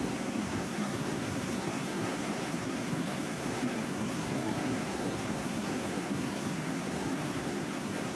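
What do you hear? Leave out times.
Debris flow of mud and stones running down a gully in morainic deposit: a loud, steady rushing like a waterfall, without a break.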